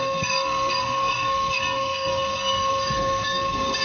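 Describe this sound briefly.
N&W M-class 4-8-0 steam locomotive 475 moving slowly past with a long, loud steam hiss carrying several steady ringing tones at once, held without a break.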